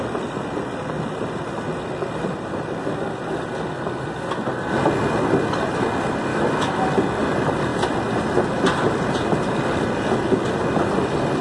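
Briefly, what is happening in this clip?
Steady loud din of heavy road traffic and building demolition work.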